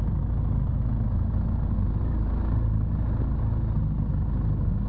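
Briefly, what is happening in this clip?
BMW R1200 GS Adventure's boxer-twin engine running at low speed on board, its note rising and falling a little with the throttle.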